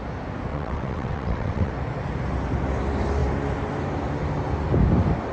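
Low, steady rumble of a landing Airbus A380-861's four Engine Alliance GP7200 turbofans, mixed with road traffic passing close by. The sound swells toward the end, with a louder surge about five seconds in.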